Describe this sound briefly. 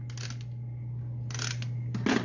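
Handheld tape runner pressed and drawn across cardstock in three short swipes, laying down adhesive.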